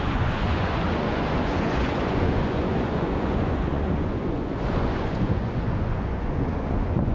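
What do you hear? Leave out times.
Surf washing in over the shallows of an ocean beach, with steady wind rumbling on the microphone.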